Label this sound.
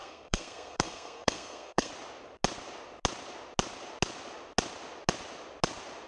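rifle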